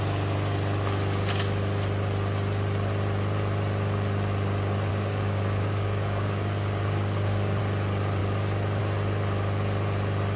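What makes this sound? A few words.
lawn mower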